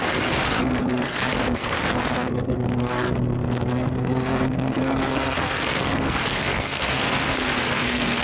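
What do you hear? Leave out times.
Onboard sound of a ParkZone Radian electric RC glider in flight: loud rushing wind over the microphone, with the electric motor and propeller humming at a steady pitch.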